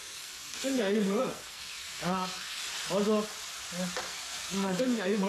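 Duck curry frying in a large metal pan on a propane burner, sizzling steadily while a ladle is worked through it, with a short pitched scrape about once a second.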